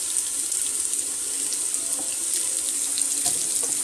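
Pakoras frying in shallow oil in a pan: a steady sizzle with many small crackles.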